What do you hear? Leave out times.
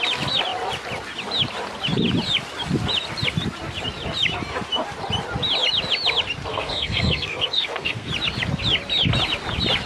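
A brood of ducklings peeping non-stop, many short high chirps that fall in pitch and overlap, with light splashing and soft knocks in the water of a plastic basin as they swim.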